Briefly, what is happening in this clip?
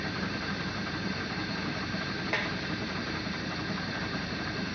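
A steady mechanical drone, unchanging throughout.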